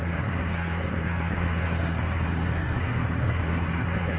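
Freshly rebuilt 2007 Ford 5.4-litre three-valve V8 idling steadily and quietly on its first run, heard from inside the truck's cab.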